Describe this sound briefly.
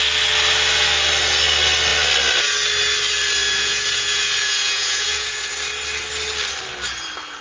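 Corded circular saw cutting through a plywood floor panel.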